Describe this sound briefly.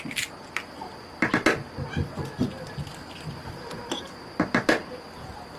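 Eggs being cracked on the rim of a plastic mixing bowl.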